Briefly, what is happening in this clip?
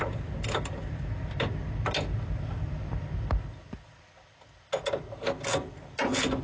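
Ratchet wrench clicking in repeated short strokes as a nut is turned on the pickup's front steering linkage.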